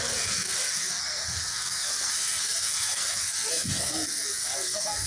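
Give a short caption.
Steady high-pitched chorus of insects, such as crickets, from the reed bed, with faint, scattered low sounds underneath.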